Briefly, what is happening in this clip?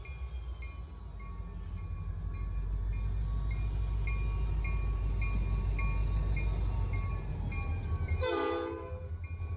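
EMD SD40-2 and GP15-1 diesel locomotives running with a steady low engine rumble.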